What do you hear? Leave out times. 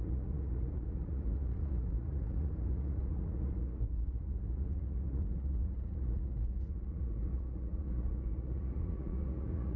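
Road noise inside a moving car on the freeway: a steady low rumble from the tyres and engine.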